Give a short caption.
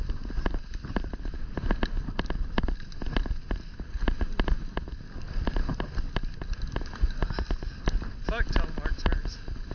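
Skis running fast down a snow piste: a steady rush of wind on the microphone over the scrape and chatter of ski edges on the snow.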